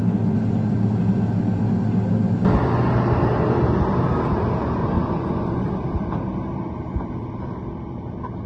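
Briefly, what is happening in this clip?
Case IH Quadtrac tractor pulling a Quivogne disc cultivator through stubble: a steady low engine rumble with the clatter of the implement working the ground.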